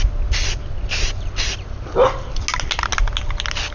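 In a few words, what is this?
spray can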